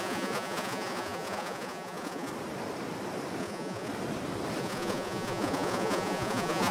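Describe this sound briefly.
Ocean surf: a continuous wash of breaking waves that swells and eases.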